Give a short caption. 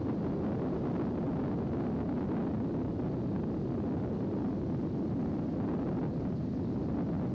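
Steady low rumble of a vehicle driving along a road, engine and road noise with no change in level, with wind on the microphone.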